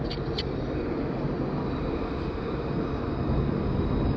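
Steady low rumble of street traffic, with a tram running close by, and a few light clicks about half a second in.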